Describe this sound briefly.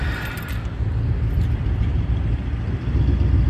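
Car exhaust at the tailpipe with the engine idling, a steady low hum.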